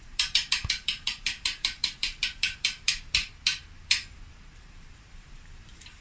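Freewheel clicking of a Bontrager Aeolus 5 rear wheel's freehub with DT Swiss internals: a run of about twenty sharp ratchet clicks that slow down and stop a little over halfway through.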